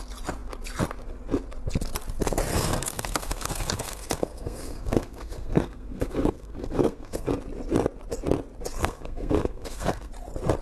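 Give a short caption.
Close-up crunching of packed crushed ice being bitten and chewed: a quick, steady run of crisp crunches.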